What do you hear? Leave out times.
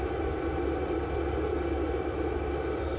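VEVOR 8 kW all-in-one diesel air heater running steadily, its blower giving a constant sound like air blowing over a low hum.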